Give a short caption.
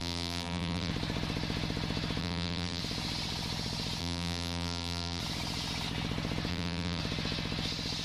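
Large table-mounted circular saw ripping sengon wood boards into battens. Over the steady hum of the saw's drive.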